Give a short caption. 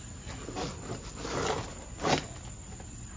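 Steady high-pitched insect chorus.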